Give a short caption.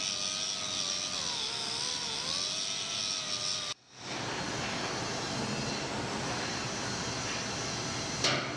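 Shipyard workshop noise in several short shots, each ending in a sudden cut. In the longest, an angle grinder grinds steel on the hull's deck, with a hiss and a whine that drops and wavers in pitch as it is pressed into the metal.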